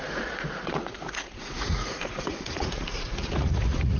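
Bicycle rolling over a rough concrete-slab path, rattling with scattered sharp knocks and clicks as it goes over the bumps. A stretch of louder low rumble comes about three and a half seconds in.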